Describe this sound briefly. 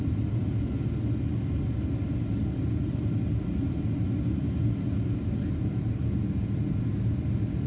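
Steady low rumble of a Boeing 737-800's CFM56-7B turbofan engines and airflow, heard inside the passenger cabin beside the wing.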